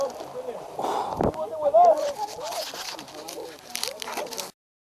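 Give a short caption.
A person crawling through a corrugated pipe.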